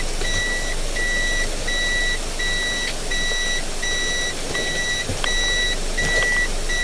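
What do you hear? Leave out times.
A vehicle's reverse-gear warning beeper sounding inside the cabin, a high beep repeating at an even pace: the van is in reverse. A low vehicle rumble runs underneath.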